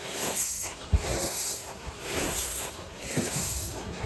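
Unhulled rice seed spread out to dry, being stirred by a rubber boot: a rhythmic swishing of shifting grain, about one sweep a second, with a few soft footfall thumps.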